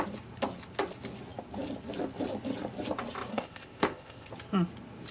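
A hand brayer rolled back and forth over a paper tag, spreading colour-shift acrylic paint, with a run of irregular clicks and rattles as it goes.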